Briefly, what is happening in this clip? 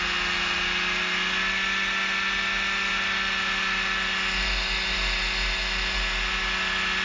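A powered parachute's Rotax engine and propeller run steadily in flight.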